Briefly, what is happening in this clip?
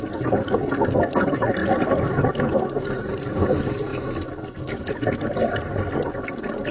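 Underwater sound of a scuba diver breathing through a regulator: exhaled bubbles gurgle and burble, over a running crackle of small clicks.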